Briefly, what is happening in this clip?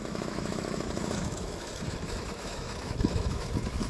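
DLE 30cc single-cylinder two-stroke gasoline engine of an RC model plane running at low throttle as the model taxis, with a fast, even firing rhythm.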